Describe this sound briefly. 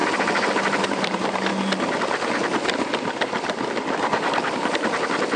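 Lego 9V Metroliner train (set 4558) running around its track: the small electric motor whirring steadily, with a fast, uneven clatter of clicks from the wheels on the rails.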